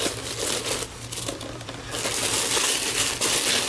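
Black tissue paper crinkling and rustling as hands pull it open inside a packing box, getting louder about halfway through.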